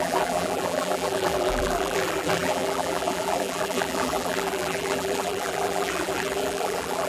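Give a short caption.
Handheld gas torch burning with a steady hiss as its flame is passed over wet acrylic paint to take out air bubbles.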